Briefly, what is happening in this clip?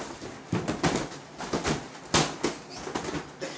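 Inflatable vinyl boxing gloves thumping irregularly against each other and against the fighters in a flurry of punches.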